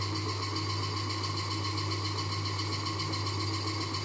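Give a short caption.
Belt-driven commercial wet grinder running steadily under its electric motor, grinding soaked black gram and rice into batter, with a constant hum and a steady whine.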